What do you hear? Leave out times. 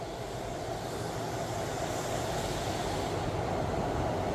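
Alstom diesel-electric locomotive with a Pielstick engine bringing a passenger train in.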